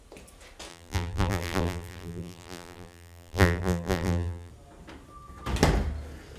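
Three bursts of knocks and clatter from hard objects being handled, like a cabinet door or panel being moved and set down, each lasting about a second.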